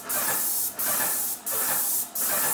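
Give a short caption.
Graco GX FF airless paint sprayer gun spraying in about sixteen short, loud hissing bursts, each trigger pull laying a pass of paint across a cabinet door.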